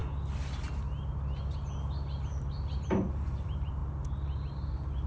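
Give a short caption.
A small bird chirping over and over in short calls, over a steady low hum of outdoor background noise.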